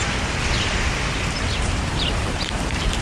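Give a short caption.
Heavy rain falling steadily on wet pavement, with scattered sharp drop sounds and a low rumble underneath.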